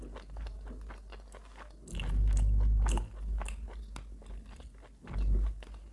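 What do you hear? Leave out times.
Close-miked biting and chewing of a crispy fried chicken leg, with crunchy bites and steady chewing.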